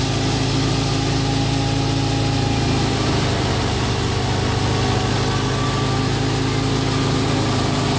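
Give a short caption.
Wheat thresher driven by a FIAT 640 tractor running steadily under load as straw is fed in. The tractor's diesel engine and the thresher's spinning drum make a steady mechanical drone with a dense hiss over it.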